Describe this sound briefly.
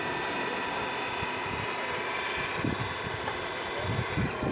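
Steady electric whine of a radio-controlled model excavator working its boom and bucket in sand.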